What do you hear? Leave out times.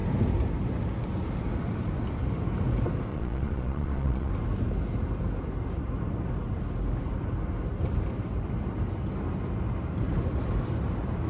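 Steady low rumble of a car driving at road speed, heard from inside the cabin: engine, tyre and wind noise.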